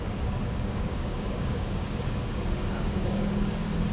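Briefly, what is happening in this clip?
Fire engine's diesel engine idling: a steady low rumble.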